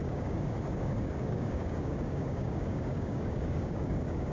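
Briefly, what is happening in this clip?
Piper Arrow single-engine propeller airplane in flight, its engine and propeller making a steady, loud drone with no change in pitch or level.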